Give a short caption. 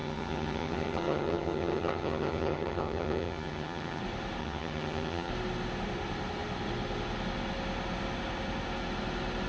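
BMW N54 twin-turbo inline-six in an E92 335i on a chassis dyno, its note falling steadily as it runs down from about 5,000 rpm. After rougher, louder stretches it settles into a steady run at about 2,000 rpm in fourth gear.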